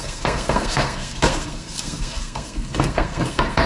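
A small whiteboard being handled: a series of light knocks and scrapes, about seven spread over a few seconds.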